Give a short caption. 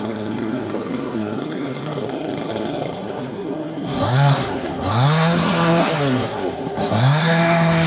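Chainsaw cutting a felled eucalyptus trunk.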